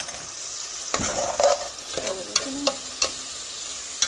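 Diced chicken sizzling in hot oil in a metal pot, with a steady hiss. A spoon clicks and scrapes against the pot several times as it is stirred.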